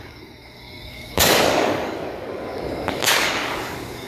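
Aerial shells from a consumer fireworks cake going off. There are two loud sharp bangs, about one and a half seconds in and again about three seconds in, and each one trails off in an echo.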